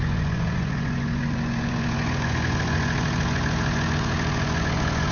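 Toyota 1HZ 4.2-litre straight-six diesel idling steadily in a Coaster bus, heard inside the cabin. About halfway through, a higher whine comes up over the engine's low running.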